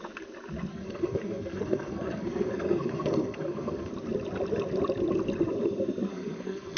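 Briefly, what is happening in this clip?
Scuba regulator exhaust bubbles heard underwater.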